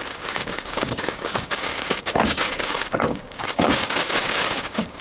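Plastic wrapping and a plastic bag rustling and crinkling as they are cut open and pulled off a bundle, with scattered sharp snips and crackles at irregular moments.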